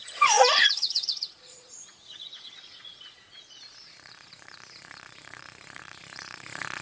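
Birds chirping in a quiet countryside ambience, with a brief baby's giggle about half a second in.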